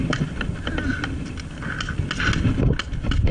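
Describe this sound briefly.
Handling noise from a body-worn camera: clothing and gear rub and knock against the microphone as the wearer moves low over grass. Dense clicks run over a low rumble, with brief lulls.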